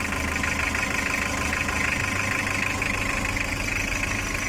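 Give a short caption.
Toyota 2L four-cylinder diesel engine idling steadily, freshly top-overhauled and holding a normal running temperature with no overheating.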